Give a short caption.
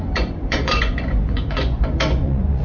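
Metal hand tools clinking and clicking as a wrench works the exhaust header bolts of a Yamaha FZ25 motorcycle: irregular sharp metallic taps throughout.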